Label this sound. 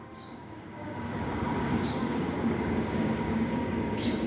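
train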